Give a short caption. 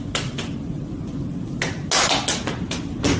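Hands slapping and clapping together in a fast, elaborate two-person handshake: a string of sharp smacks.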